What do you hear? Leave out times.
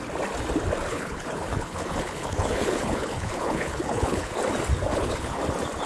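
Mountain bike wheels pushing through floodwater.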